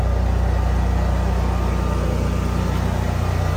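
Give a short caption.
Generac 24 kW home standby generator running steadily with a constant low engine hum, loaded at about 7,000 watts while it charges the battery system.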